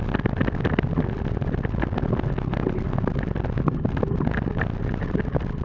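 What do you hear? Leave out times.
Mountain bike riding fast down a rooty dirt forest trail: wind buffeting the bike-mounted camera's microphone over tyre rumble, with many quick knocks and rattles as the bike hits roots and bumps.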